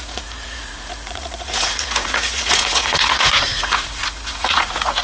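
Paper booklet being handled, its pages rustling and crinkling. The crackles begin about two seconds in, are loudest near the middle, and thin out into a few light ticks toward the end.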